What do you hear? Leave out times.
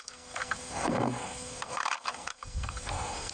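Handling noises: scattered sharp clicks and rustling, with wind rumbling on the microphone.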